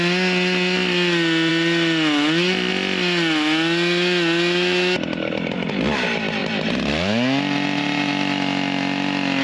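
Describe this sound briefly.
Large Stihl Magnum two-stroke chainsaw cutting through a big catalpa log at full throttle, its engine pitch sagging and recovering as the chain bites.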